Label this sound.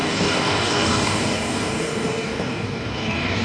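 train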